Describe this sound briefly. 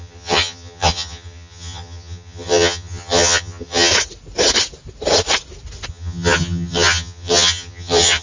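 Kitchen knife slicing through an onion onto a wooden cutting board.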